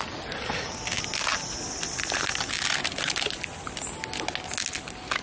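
A knife scraping and peeling the charred skin off a roast yam: irregular dry crackling and crunching scrapes.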